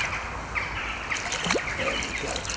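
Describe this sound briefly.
Riverbank outdoor sound with small birds chirping, and light splashing of water as a grayling is drawn into a landing net and lifted out.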